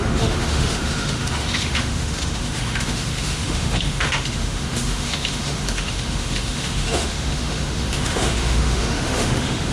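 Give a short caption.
Flour-coated pieces of dolphin fish (mahi-mahi) deep-frying in a large wok of hot oil: a steady sizzle with scattered crackles and pops.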